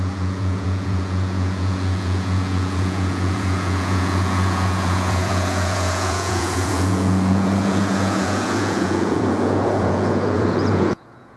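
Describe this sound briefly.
A CrossCountry Voyager diesel multiple unit passes at speed.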